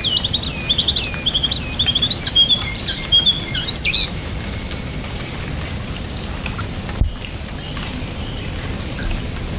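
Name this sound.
songbird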